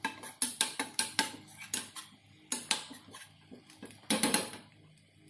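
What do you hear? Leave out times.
A metal spoon scraping and clinking against a stainless steel wok as garlic and ginger are stirred, in a rapid run of clicks and scrapes.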